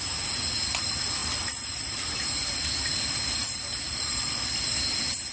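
Night insects calling: a steady high drone with a short, sharp, very high chirp repeating about every two seconds.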